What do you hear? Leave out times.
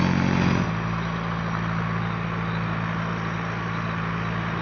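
Fendt 415 Vario TMS tractor engine running steadily under load while pulling a reversible mounted plough through soil.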